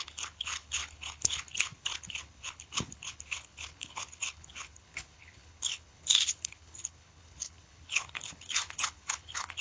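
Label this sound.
possum eating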